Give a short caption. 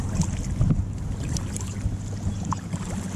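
Lake water lapping and splashing against the bow of an inflatable Intex Challenger kayak as it is paddled, with irregular small splashes throughout.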